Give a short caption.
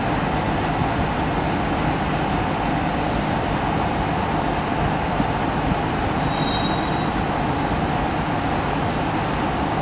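Slow-moving BNSF grain train of covered hopper cars rolling past with a steady rumble.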